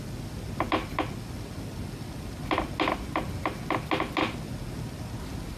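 Paintbrush clicking against a watercolour paint tin while picking up paint: three light taps, then a quicker run of about eight more.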